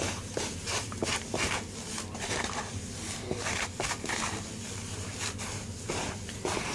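A hand stirring and scooping a dry, flaky feed mix in a plastic tub: irregular rustling with crunchy crackles and small clicks.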